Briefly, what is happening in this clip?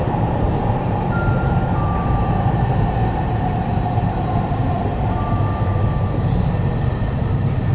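Kawasaki Heavy Industries C151 MRT train (GTO-VVVF variant) heard from inside the carriage while running: a steady, loud rumble of the train in motion.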